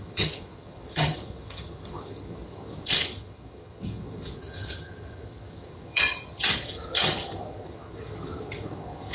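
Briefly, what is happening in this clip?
Small kitchen knife slicing garlic cloves over a steel plate.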